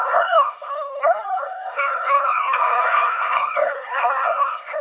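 A pack of rabbit hounds baying together, several voices overlapping in long wavering howls, as the dogs run a rabbit's trail.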